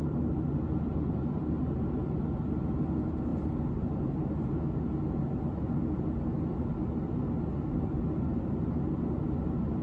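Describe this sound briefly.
Steady jet engine and airflow rumble heard from inside the passenger cabin of a Boeing 737 in flight. It is loud and even, low-pitched, and does not change.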